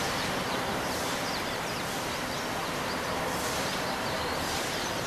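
Steady hiss of light rain, with many short, high, falling chirps of small birds scattered throughout.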